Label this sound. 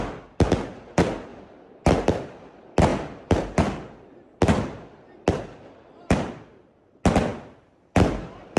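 firework battery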